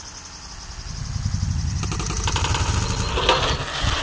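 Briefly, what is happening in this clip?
Mountain bike rolling over a dirt pump track.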